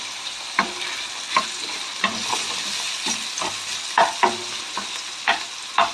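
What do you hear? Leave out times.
Sliced mushrooms and chopped shallots frying in butter and olive oil in a stainless steel frying pan: a soft sizzle under repeated clicks and scrapes of a wooden spoon stirring against the pan.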